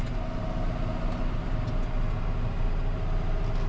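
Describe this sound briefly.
Combine harvester running at working speed, its engine and threshing machinery making a steady low drone with scattered small ticks.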